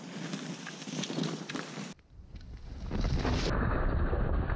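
Wind buffeting the microphone of a camera mounted on a mountain bike or rider, with the bike's tyres rolling over leaf litter and dirt and scattered rattles and knocks from the bike. The sound changes abruptly where the footage is cut: it drops away almost to nothing for a moment just under two and a half seconds in, then comes back.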